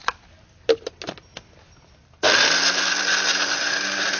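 A few plastic clicks and knocks as the lid is fitted onto a blender jug, then about halfway through the electric blender is switched on and runs steadily, grinding chopped red chilies with sugar and fish sauce.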